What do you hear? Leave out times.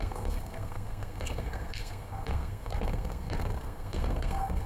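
Close-miked chewing of a mouthful of rice and curry eaten by hand, with many short wet mouth clicks scattered throughout. A steady low hum runs underneath.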